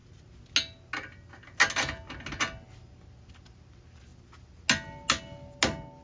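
Metal hand tools striking and clanking against the steel front suspension parts in a few short groups, several strikes leaving a brief metallic ring.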